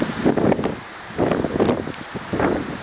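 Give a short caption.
Wind buffeting the microphone with a steady rush, broken by irregular rustles and knocks from brush and low shrubs being pushed through close by.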